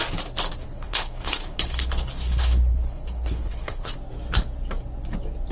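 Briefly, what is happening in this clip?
Trading cards being flipped through by hand and a foil card pack being opened: a run of quick paper rustles, crinkles and light clicks.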